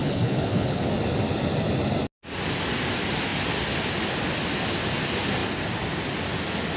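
Steady rush of water from a waterfall and its rapids, broken by a sudden brief gap of silence about two seconds in, after which the same steady rush resumes.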